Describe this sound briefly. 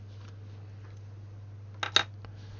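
Several light metallic clinks and taps as soldering tools are handled and set down.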